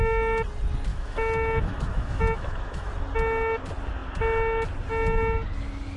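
Handheld metal-detector pinpointer giving six short buzzing beeps of one steady pitch, uneven in length and spacing, as its tip is held to a handful of dug-out beach soil: it is signalling a metal target in the clump. A low rumble runs underneath.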